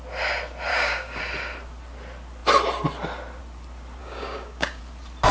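Soft breathy exhales from people reacting in shock, with a small click about two and a half seconds in. Just before the end a loud deep rumbling noise starts suddenly.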